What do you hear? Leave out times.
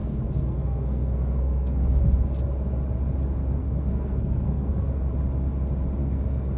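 A car driving on a city road.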